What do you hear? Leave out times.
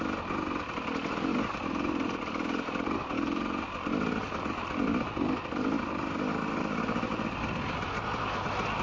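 Two-stroke enduro motorcycle ridden along a rough trail, its engine revving up and dropping off again and again as the throttle is worked on and off.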